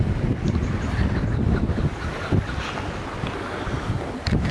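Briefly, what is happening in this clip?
Wind buffeting the camera's on-board microphone.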